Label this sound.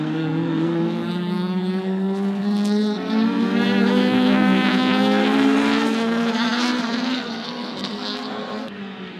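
race car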